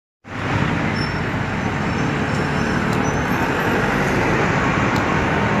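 Steady street traffic noise, an even hum of road vehicles, starting about half a second in.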